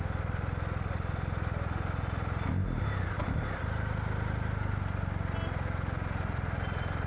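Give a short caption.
Motorcycle engine idling at a stop.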